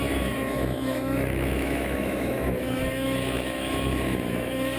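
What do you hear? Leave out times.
Small engine of a radio-controlled model helicopter running at high speed together with its spinning rotor, a loud, steady pitched drone whose pitch wavers slightly as the helicopter manoeuvres overhead.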